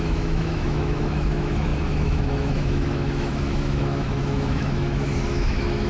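A motor running steadily: a low, even hum over a low rumble, dropping slightly in pitch about half a second in.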